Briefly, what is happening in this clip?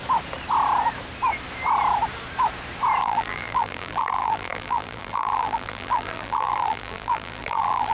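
Leopard calling: a few separate calls that fall in pitch.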